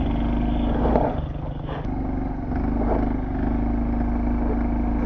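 Honda Dax125's small single-cylinder engine revving high and steady under load on a steep, slippery dirt climb, easing briefly about a second in before picking back up.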